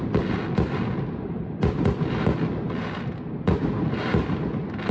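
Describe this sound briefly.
Aerial fireworks display.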